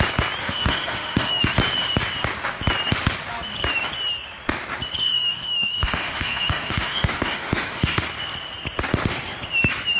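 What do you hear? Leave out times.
Hand-held fireworks going off in rapid succession: a dense run of sharp pops and bangs, with a high, wavering whistle that keeps breaking off and starting again.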